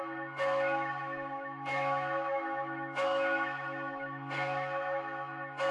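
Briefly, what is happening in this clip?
Several large bronze church bells of the tower of St. Johannes in Stift Haug ringing together.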